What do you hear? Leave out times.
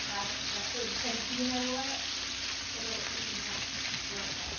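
Diced bacon frying in a skillet with a steady sizzle, stirred and turned with a spatula.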